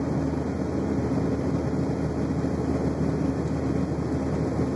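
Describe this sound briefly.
Engine and tyre drone heard from inside a vehicle travelling at a steady cruising speed, with a constant hum throughout.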